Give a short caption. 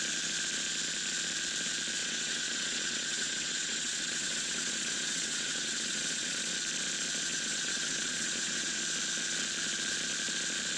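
Paramotor engine and propeller running at a steady pitch in flight: a constant drone with a high whine over it.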